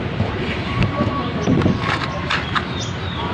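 Metal cooking pot set down and settled onto the iron grate of a two-burner gas stove: a few light, separate knocks over steady outdoor background.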